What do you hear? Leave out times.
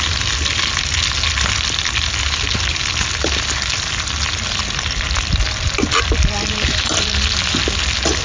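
Chicken drumsticks sizzling as they shallow-fry in oil in a steel wok.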